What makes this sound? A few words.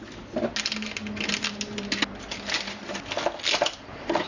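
parts organiser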